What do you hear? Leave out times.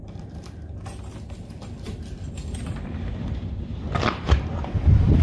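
Clicking and rattling of a door being unlocked and opened.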